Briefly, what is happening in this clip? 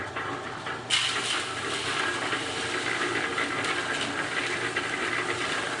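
Electric drum concrete mixer running, a steady motor hum under the gritty churning of concrete mix tumbling in the turning drum.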